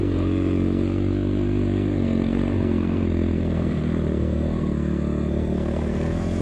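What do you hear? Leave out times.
Enduro motorcycle engine running.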